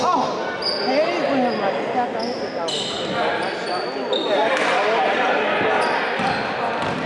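Indoor basketball game in a gym: a basketball bouncing on the hardwood floor and sneakers squeaking in short, high-pitched chirps, over the steady talk and calls of spectators and players echoing in the hall.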